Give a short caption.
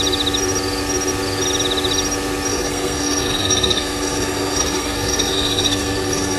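Night insects calling.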